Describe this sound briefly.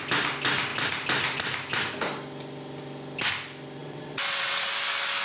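Woodworking power tools at work on plywood in a workshop, in edited cuts.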